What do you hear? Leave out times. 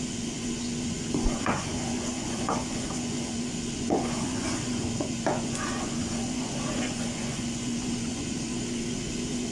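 Metal spoon scraping and clinking against a stainless steel mixing bowl while cake batter is poured out into a metal cake pan.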